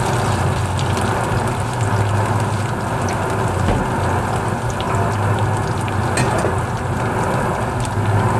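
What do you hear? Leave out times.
Potato slices frying in oil with chopped garlic and onion in a metal wok: a steady sizzle, with a metal spatula now and then scraping and clicking against the pan as the slices are stirred.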